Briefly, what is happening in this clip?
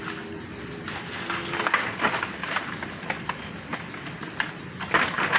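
Gloved hands scooping dry, crumbling decayed wood and debris from an opened tomb into a woven plastic sack: irregular crackling and rustling, over a steady low rumble.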